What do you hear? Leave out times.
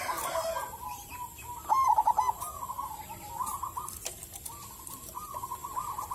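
Zebra dove cooing.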